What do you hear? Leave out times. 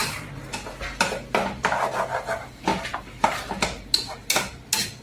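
Cookware clatter as a steamed fish is lifted out of a frying pan with a wooden spatula and set in a plastic dish.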